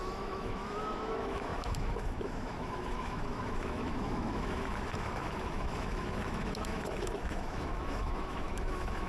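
Riding noise on an electric mountain bike's action camera: wind buffeting the microphone and tyres rolling over the track, with a faint whine that rises and falls and a few sharp clicks.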